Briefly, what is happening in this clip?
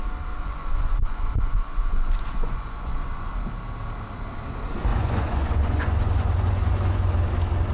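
Ratchet strap being cranked tight over a truckload of cardboard, a fast run of metal clicks with knocks and clatter after it.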